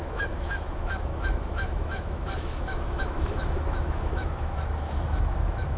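Geese honking, a run of short calls several times a second that grows sparser and fainter over the last few seconds, over a low steady rumble.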